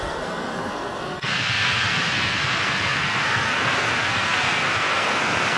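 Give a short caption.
Lake Michigan surf breaking steadily on a sandy beach, with wind buffeting the microphone.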